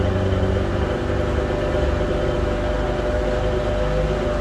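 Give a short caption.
A boat's outboard motor running at a steady speed while the boat is under way, a constant engine drone with several held tones.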